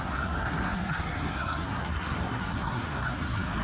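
Low, uneven rumble of wind on the microphone in an open field, with faint distant calls scattered through it.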